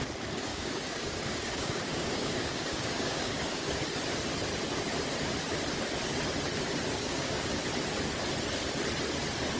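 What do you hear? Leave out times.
Huibang Falls, a tall waterfall, pouring into its rock plunge pool.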